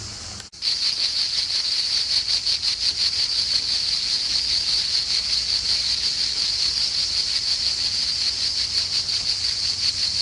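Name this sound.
insects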